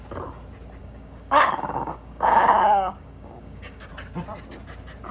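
A Keeshond and a Boston Terrier vocalizing as they play-wrestle, with two loud, drawn-out vocal outbursts about one and two seconds in, the second wavering and falling in pitch, over soft rustling.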